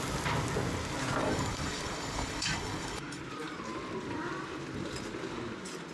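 Two-banded seabream sizzling in a wire grill over wood embers, with crackling and a single loud sharp crack a little before the middle. Then the sizzle drops to a quieter crackle.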